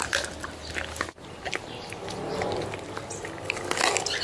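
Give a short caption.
Siberian husky chewing and biting on a raw chicken foot, with scattered crunches and clicks of teeth on bone.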